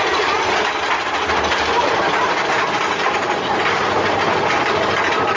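Big Thunder Mountain Railroad mine-train roller coaster running along its track with a steady rapid clatter, and riders shouting near the start.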